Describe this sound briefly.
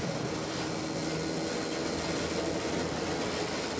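Class 33 'Crompton' diesel locomotive running with its train, heard from a window on the train: its Sulzer eight-cylinder engine under power, with the clatter of wheels over the track.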